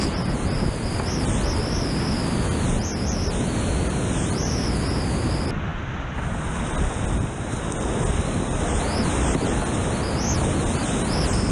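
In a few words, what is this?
rapids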